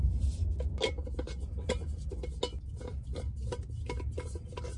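Jetboil camping stove being taken out and put together by hand: a quick run of small metal and plastic clinks and clacks, a few a second, the loudest about a second in, over a steady low hum.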